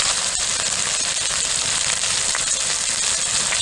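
Two ribeye steaks sizzling in bacon grease in a cast-iron skillet: a steady frying hiss with a few faint ticks.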